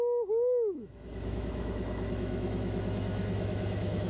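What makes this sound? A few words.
car engine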